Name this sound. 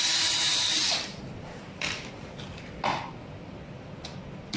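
cordless drill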